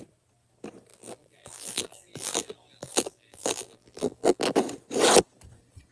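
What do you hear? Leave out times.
Eating sounds close to the microphone.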